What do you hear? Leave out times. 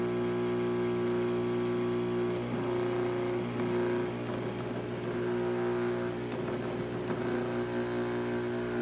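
Dental laboratory model vibrator humming with a steady buzz.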